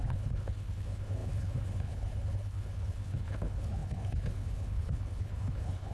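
Irregular clicks of a computer mouse and keyboard, a dozen or so scattered through, over a low steady hum.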